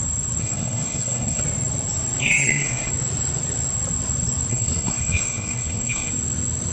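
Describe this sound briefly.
Steady high insect drone of cicadas or crickets.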